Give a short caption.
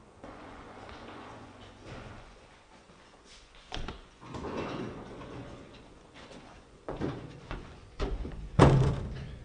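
Lift doors sliding and handling noises in a lift lobby.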